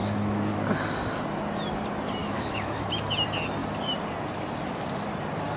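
Small birds chirping with short, quick sweeping calls, a flurry of them about three seconds in, over a steady background hiss.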